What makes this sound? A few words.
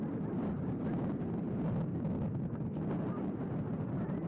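snow tube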